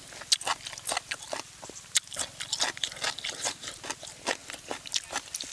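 A person chewing and crunching a mouthful of cucumber salad, with irregular crunches and wet smacks several times a second.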